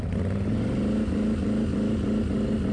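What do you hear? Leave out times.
ATV engine running at steady revs, an even drone with no break.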